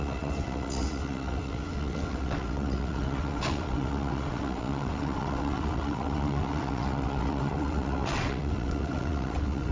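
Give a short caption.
381-series limited express electric train heard from inside the car, pulling away and running.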